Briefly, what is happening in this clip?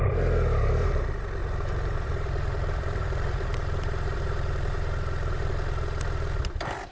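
BMW F800GS parallel-twin engine running at low speed, its pitch rising and falling with the throttle.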